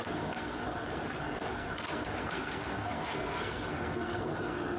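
Pots and a pan of food boiling and simmering on a stovetop: a steady bubbling hiss with scattered small pops, the sharpest about two seconds in.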